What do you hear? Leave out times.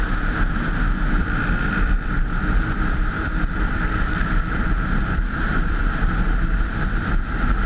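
Honda dirt bike running steadily at road speed, heard from a helmet-mounted camera with wind rushing over the microphone. The sound is an even roar with no sudden changes.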